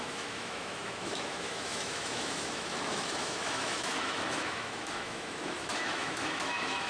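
Hitachi Zaxis 490 excavator running steadily while breaking up a subway tunnel structure, with irregular heavy knocks and crashes of broken concrete. The loudest crash comes about halfway through, and a few more, some with a short ringing, come near the end.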